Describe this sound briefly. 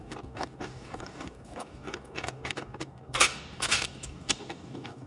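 Channel-lock pliers working a threadlocked down-rod coupler off a ceiling fan motor's threaded shaft: irregular metallic clicks, ticks and scrapes as the jaws grip, slip and are reset.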